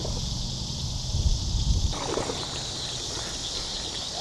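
A steady outdoor chorus of insects, a high buzzing trill with a faint pulse in it. A low rumble underlies the first two seconds and cuts off abruptly about two seconds in.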